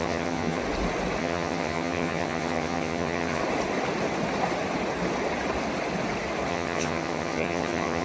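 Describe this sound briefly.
Shallow river rushing and rippling over rocks in a steady, even flow, with a few faint ticks.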